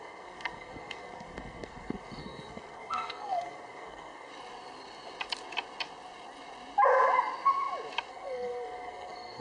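A dog barks once, loud and sharp, about six and a half seconds in. A few small ticks and faint high chirps sound before it.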